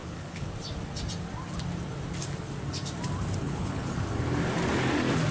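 A motor vehicle's engine running steadily, growing louder over the last second or two, with a few short bird chirps over it.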